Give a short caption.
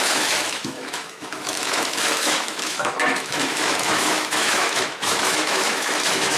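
A plastic postal mailer bag being torn open and rummaged through by hand, with continuous crinkling and rustling of the bag's plastic and the plastic wrapping inside.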